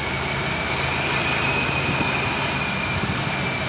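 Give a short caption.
Compact farm tractor's diesel engine running steadily as it drives, with a high whine over it that rises and falls slightly in pitch.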